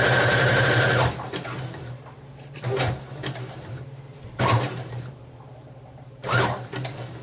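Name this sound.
sewing machine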